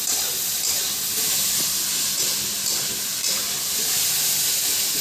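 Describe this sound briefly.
Sliced onions and green capsicum sizzling in oil in a kadai while a flat metal spatula stirs and tosses them. Sharp, irregular clinks and scrapes of the spatula against the pan sound over a steady frying hiss, coming in quick clusters at times.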